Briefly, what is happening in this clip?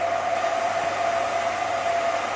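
Cine film projector running: a steady whirr of its motor and fan with a constant hum tone.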